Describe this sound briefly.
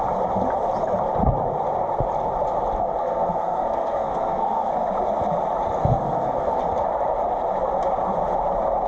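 Underwater sound picked up by a submerged camera in a swimming pool: a steady, muffled rush of water, broken by occasional short low thumps as finned players churn and kick through the water.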